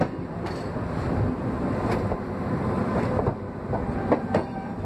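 BHEL-built EMU suburban train cars rolling past at close range: a steady rolling rumble, with the wheels clicking sharply over rail joints every second or so at uneven spacing.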